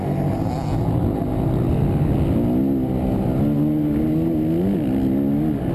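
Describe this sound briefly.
Dirt bike engine heard from on board, revving up and falling back over and over as the rider accelerates, shifts and backs off around a motocross track.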